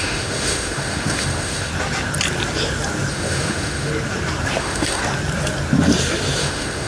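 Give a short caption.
A person eating fish and rice by hand, close-miked: soft chewing and wet mouth sounds.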